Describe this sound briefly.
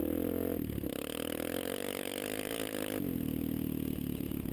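ATV engine running under throttle as the quad rides over sand, its pitch rising and falling with throttle and shifts.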